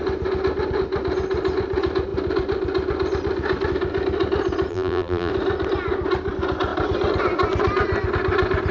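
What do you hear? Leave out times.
Yamaha Mio Sporty scooter's single-cylinder four-stroke engine idling steadily, with the rough noise from the CVT that the mechanic puts down to the kick-starter pin rubbing against the pulley shaft.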